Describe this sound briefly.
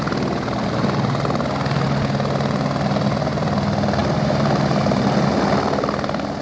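Helicopter running close by at low height, a steady droning hum with the fast thudding of its rotor.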